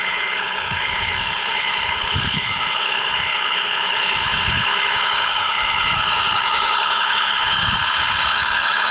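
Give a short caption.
Radio-controlled Caterpillar D9 dozer model running, its motor sound steady with some rises and falls in pitch as it works the gravel. Scattered knocks and crunches of stones under the tracks and blade.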